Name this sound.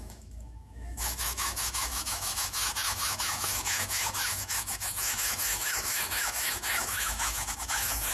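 paintbrush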